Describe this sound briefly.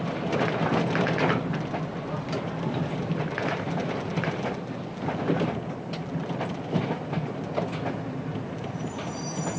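Interior of a moving city bus: the engine's steady low drone with road noise, and frequent irregular rattles and knocks from the bodywork.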